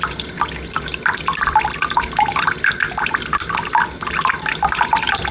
Sound effects > Natural elements and explosions
Tap Water Running
A continuous soft flow of water recorded from a household tap.
atmosphere, liquid, flow